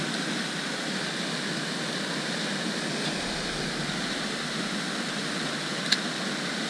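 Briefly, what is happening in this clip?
Steady rushing hiss of water from the pond's spray fountains.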